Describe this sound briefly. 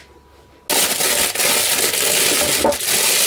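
Kitchen tap running into a stainless steel sink as bunches of young radish (yeolmu) greens are rinsed under the stream, the splashing coming and going as the greens are moved in and out of the water. A few light clinks of tableware open it.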